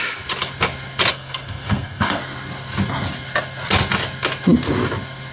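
A quarter-inch steel bolt with a wing nut being worked by hand through plywood into a T-nut: faint, scattered clicks and scrapes, with a sharper knock about three and a half seconds in and another about a second later, as the bolt searches for the threads before they catch.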